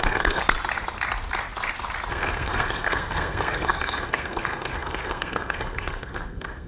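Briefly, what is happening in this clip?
Audience applauding.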